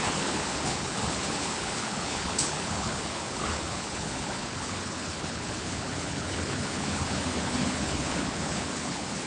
Soundscapes > Nature
Rain storm in West African city
Sounds recorded in my West African flat while a heavy rain storm occurred outside. We can hear the difference between the rain and the heavy shower. You can also hear passing traffic and ambient noise of my flat.
Domestic-sounds, heavy-rain, heavy-rain-shower, passing-Traffic, rain, rain-shower, rainstorm, storm